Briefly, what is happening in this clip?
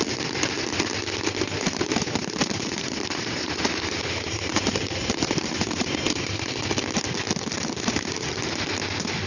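Dense barrage of aerial firework shells bursting, a continuous run of overlapping bangs and crackles with no pause.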